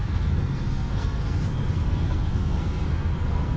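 A 2001 Peterbilt semi truck's diesel engine running steadily, heard from inside the cab as an even, deep drone.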